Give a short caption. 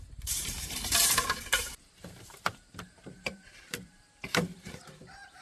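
Scattered knocks and clatter of things being handled.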